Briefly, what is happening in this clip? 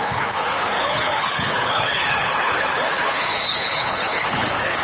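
Busy, echoing volleyball hall: volleyballs being hit and bouncing on the hardwood floor, with many overlapping voices of players and spectators.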